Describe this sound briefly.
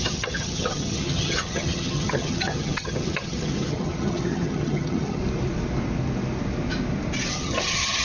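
Chopped onions sizzling in hot oil in an aluminium pressure cooker, with a spoon clicking and scraping against the pot as they are stirred.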